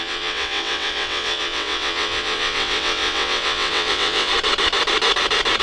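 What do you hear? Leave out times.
SB7 spirit box sweeping through radio stations: a fast, even chopping rasp of static.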